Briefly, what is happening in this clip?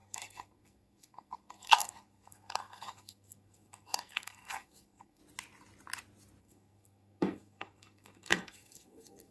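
Glossy slime being pulled by hand out of the compartments of a plastic tray, giving irregular sticky, wet crackles and clicks.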